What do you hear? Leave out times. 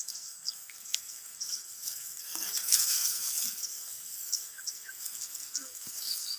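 Dry hill-rice stalks rustling and snapping softly as the ripe panicles are gathered and cut off by hand, in several short bursts. A steady high insect drone runs beneath, with a few short bird chirp series.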